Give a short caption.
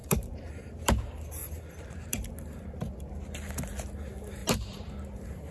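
Kobalt 14-inch camp axe, with a 1.25 lb head on a hickory handle, chopping into a log.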